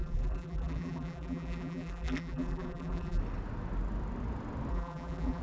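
Road traffic: a steady rumble of passing vehicles on a city street, with a few light clicks about two seconds in.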